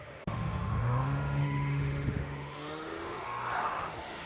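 Snowmobile engine running as it goes by, its pitch dipping slightly and then holding steady. The sound comes in abruptly about half a second in.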